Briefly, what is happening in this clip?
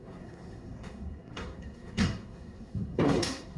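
Hard objects being handled: scattered light clicks.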